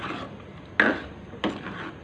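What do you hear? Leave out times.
Metal ladle stirring coconut milk curry in a metal wok, knocking against the pan's side about a dozen times at an uneven pace, with wet swishing of the liquid between knocks.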